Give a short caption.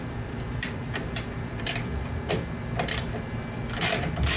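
A 7/16-inch 12-point socket ratchet clicking in short irregular runs as it backs off the bolts on a garage door torsion spring's cable drum.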